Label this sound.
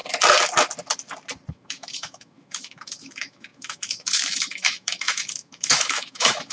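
card pack wrapper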